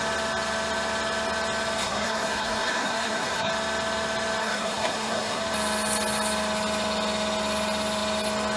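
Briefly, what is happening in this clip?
Nova Galaxi DVR wood lathe running at slow speed.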